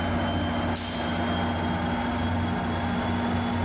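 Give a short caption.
NJ Transit GP40PH-2B diesel locomotive running steadily as it hauls its commuter train past and away.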